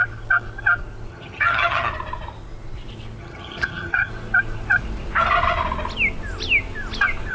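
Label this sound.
turkey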